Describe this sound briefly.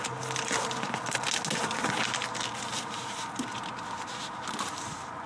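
Rustling, crinkling and light knocks of hands rummaging through a cardboard shipping box.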